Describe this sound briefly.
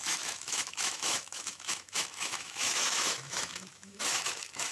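Clear plastic sheet crinkling and rustling in irregular bursts as a kitten pounces on it and paws at it.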